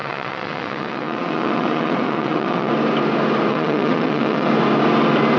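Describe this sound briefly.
Ford 7710 tractor's diesel engine running steadily under load while pulling a plough.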